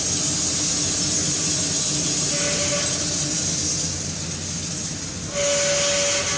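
Hot air popcorn making machine running: a steady hum of its electric motor and hot-air blower with a high hiss. A higher whine comes in twice, the second time louder for about a second near the end.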